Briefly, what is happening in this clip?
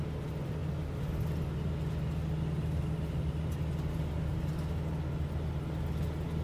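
Steady low drone of a medium diesel bus cruising at highway speed, heard from inside the passenger cabin: engine hum with road noise.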